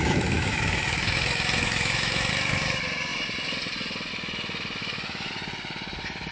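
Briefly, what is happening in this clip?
Mini bike's small engine running and revving as it is ridden, its pitch rising and falling with the throttle.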